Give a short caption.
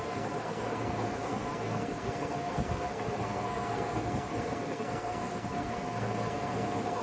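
Steady background hum and rumble with two steady high tones, constant throughout with no change.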